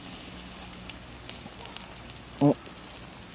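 A single loud throaty gulp of beer being swallowed, about two and a half seconds in, over faint scattered ticks from the lit charcoal grill.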